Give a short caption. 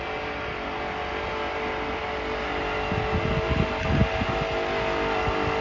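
ATV engine running at a steady speed while plowing snow, its note growing gradually louder as it approaches.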